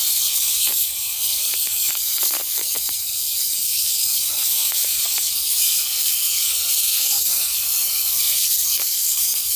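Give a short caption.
Steam-cleaning gun hissing steadily as its jet of steam plays over a caravan's siding, with a low steady hum underneath and a few short knocks.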